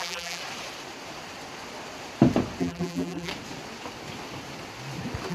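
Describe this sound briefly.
A steady rushing hiss, with metal pots and pans knocking a few times.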